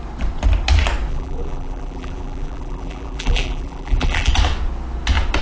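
Typing on a computer keyboard: sharp keystrokes in short irregular runs with pauses between, as a short line of text is entered.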